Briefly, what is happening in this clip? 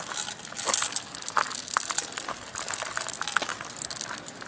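Glass marbles rolling and clattering through channels carved inside a sandstone block.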